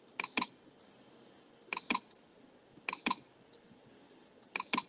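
Computer mouse buttons clicking in short clusters of two or three, about four times over a few seconds.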